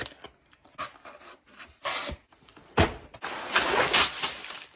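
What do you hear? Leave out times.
A large Lego set's cardboard box being opened with a box cutter and handled, with rustling and knocks.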